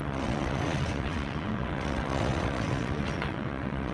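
Taiwan Railways EMU600 electric commuter train pulling away from the station, a steady low rumble of the departing train.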